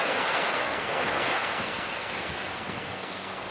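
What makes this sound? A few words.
ocean waves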